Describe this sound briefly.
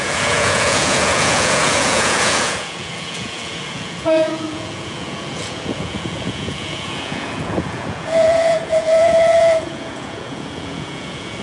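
Trains running on the line sounding two-tone horns in several short blasts.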